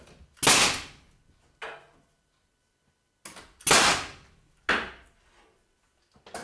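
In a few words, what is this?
nail gun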